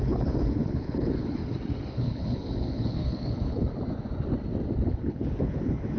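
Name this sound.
tram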